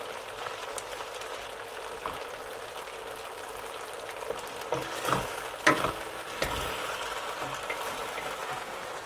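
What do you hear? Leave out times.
Marinated chicken and beef strips sizzling steadily in a wok of hot oil as they are stirred with a wooden spatula.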